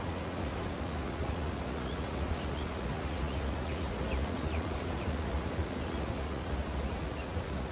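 Steady low rushing outdoor noise, with a few faint short high chirps between about one and a half and four seconds in.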